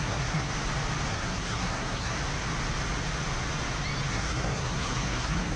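Steady rush of airflow noise in a Boeing 787 flight deck on final approach, with a constant low hum underneath; the airliner is in landing configuration with gear down and flaps extended.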